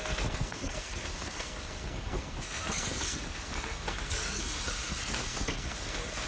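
Freight train of covered hopper cars rolling past at close range: a steady heavy rumble with wheels clacking irregularly over the rail joints.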